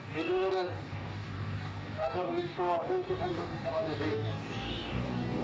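A man speaking into a microphone, with road traffic running underneath and a low vehicle rumble swelling near the end.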